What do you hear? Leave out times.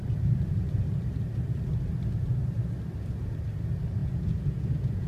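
Steady low rumble of a car driving on a snow-covered road, heard from inside the cabin, with one brief click late on.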